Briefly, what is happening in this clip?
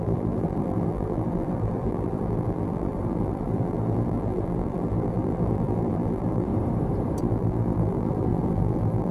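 Steady road noise of a car driving at a constant pace: an even rumble of tyres on the road and the engine.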